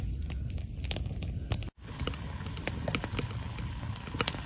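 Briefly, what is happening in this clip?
Wood campfire crackling and popping, with sharp snaps throughout.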